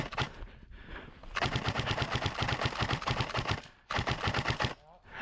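Airsoft electric gun firing full-auto: a few quick shots at the start, then a long rapid burst of about two and a half seconds and, after a brief pause, a shorter burst. A voice calls out near the end.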